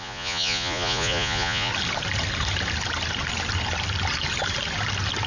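River water running and trickling over rocks, fading in from near silence at the start and then steady.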